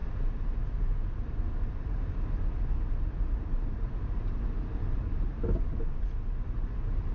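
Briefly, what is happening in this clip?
A car driving on city streets: a steady low rumble of engine and road noise.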